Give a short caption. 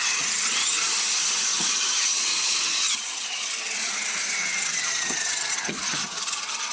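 Corded circular saw cutting through pallet boards, the motor whine rising as it spins up and falling as it winds down between cuts, several times over.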